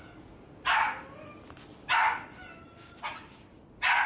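A dog barking at a deer, single barks about a second apart, then two quick barks near the end.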